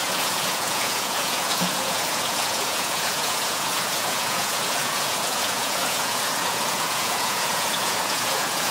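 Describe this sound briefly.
Steady faint outdoor hiss.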